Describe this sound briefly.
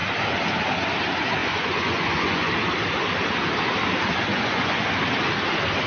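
Waterfall: water falling and splashing in a steady, loud rush of noise that does not change.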